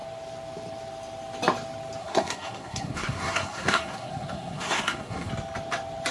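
Titanium exhaust pipe sections knocking and clinking together as they are handled and slid into each other, about six short sharp metallic taps spread over the last five seconds, over a steady high background hum.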